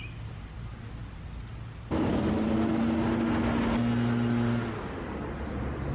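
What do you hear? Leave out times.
Road traffic on a busy street.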